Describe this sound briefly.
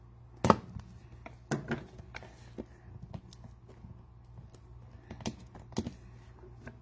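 Hands unwrapping and opening a plastic trading-card cube box: scattered plastic crinkles and clicks.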